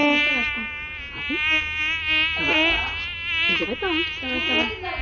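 Green bottle flies buzzing close by: a continuous droning buzz that wavers up and down in pitch.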